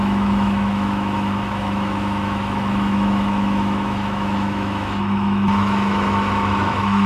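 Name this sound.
bench polisher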